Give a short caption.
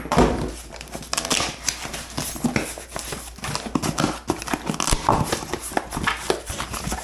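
A folding knife slitting the packing tape on a small cardboard box in about three short strokes.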